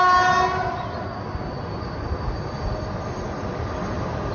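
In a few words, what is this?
train horn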